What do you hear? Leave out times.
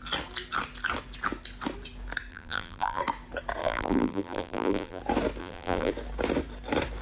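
Hard ice being bitten and chewed: a dense run of crunching cracks as chunks of white ice break between the teeth.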